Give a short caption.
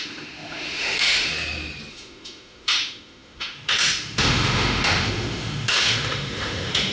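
Steel sliding-bar gate latch being worked open and shut: a string of about ten sharp metal clicks and clacks, some in quick pairs.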